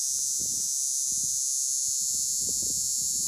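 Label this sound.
cicada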